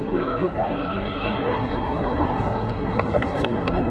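Crowd in the stands chattering, with one long, high-pitched cheer from a single voice that starts about a third of a second in and falls away near the two-second mark.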